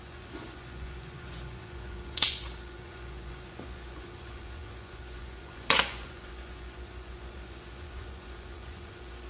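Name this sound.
crab shell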